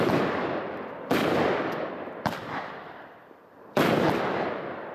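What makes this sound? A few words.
fireworks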